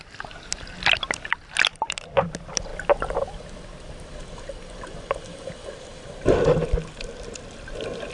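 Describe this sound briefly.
Muffled water sloshing and bubbling, heard underwater.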